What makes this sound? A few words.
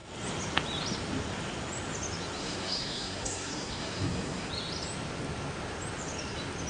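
bird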